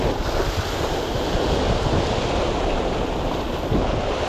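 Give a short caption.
Sea waves breaking and washing over the rocks in repeated surges, with wind rumbling on the microphone.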